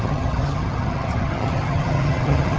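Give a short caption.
Street traffic noise from a road.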